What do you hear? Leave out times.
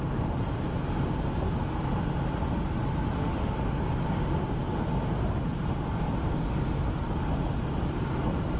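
Helicopter in flight: steady engine and rotor noise with faint steady tones in it, unchanging throughout.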